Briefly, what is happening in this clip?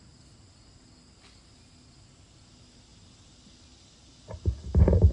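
Microphone handling noise.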